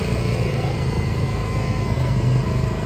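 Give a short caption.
An engine running steadily with a low rumble and no change in speed.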